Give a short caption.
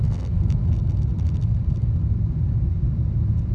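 Steady low rumble of a Boeing 777-200ER's engines and rushing air, heard inside the passenger cabin during the climb after takeoff.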